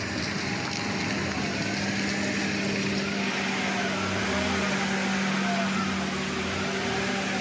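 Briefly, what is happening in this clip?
Honda Prelude's four-cylinder engine running steadily just after starting.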